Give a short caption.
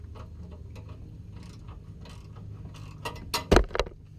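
Ratchet wrench clicking in short runs as a small bolt is worked loose, over a steady low hum.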